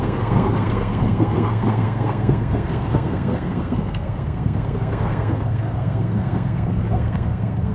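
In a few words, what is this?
voices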